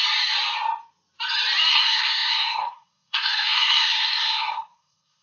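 A plush hobby horse's built-in sound unit playing a recorded horse whinny three times in a row, each about a second and a half long, with short silent gaps between.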